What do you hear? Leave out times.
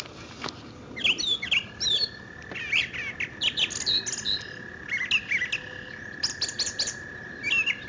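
Many songbirds chirping and calling over one another in quick, overlapping phrases.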